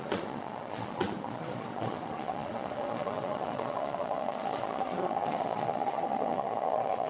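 0 gauge model diesel locomotive hauling tank wagons along the track: a steady drone from the locomotive sets in about one and a half seconds in, after a few sharp clicks from the wheels on the track.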